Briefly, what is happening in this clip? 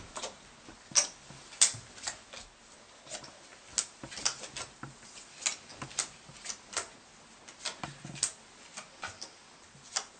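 Playing cards being dealt and poker chips handled on a tabletop: an irregular string of sharp clicks and taps.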